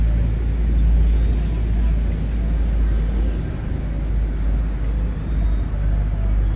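Low, steady, gusting rumble of wind on the microphone, with a few faint high chirps of birds.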